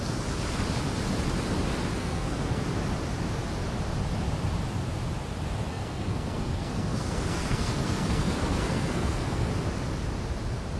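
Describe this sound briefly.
Sea waves breaking and washing onto a shore in repeated surges.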